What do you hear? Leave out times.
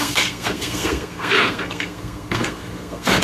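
Short rustles and knocks of fast-food wrappers and packaging being handled and people moving at a table, about seven in all.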